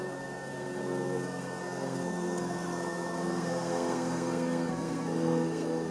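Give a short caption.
A steady low hum made of several slowly drifting tones, with a thin, constant high whine above it.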